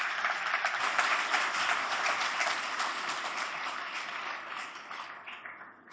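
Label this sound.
crowd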